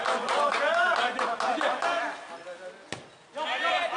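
Voices shouting on a football pitch, with fast, even hand-clapping, about five claps a second, over the first two seconds. Then it goes quiet apart from a single sharp knock about three seconds in.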